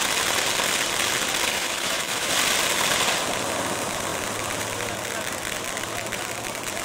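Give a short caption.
Ground fireworks going off without a break.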